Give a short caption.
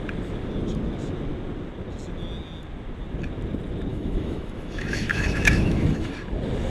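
Wind rushing over an action camera's microphone in flight under a tandem paraglider.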